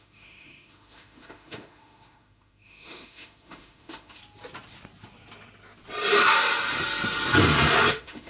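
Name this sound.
compressed air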